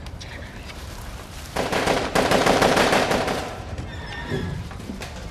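A burst of rapid automatic gunfire starting suddenly about one and a half seconds in and lasting about two seconds.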